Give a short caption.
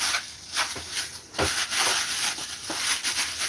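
Bubble wrap and plastic packaging crinkling and rustling as a boxed slot car is unwrapped by hand, in quick irregular crackles.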